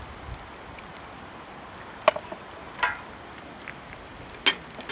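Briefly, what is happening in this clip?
A few separate, sharp clinks of glass as a glass teapot and small tea glasses are handled on a wooden tray, some with a brief ring, over a steady background hiss.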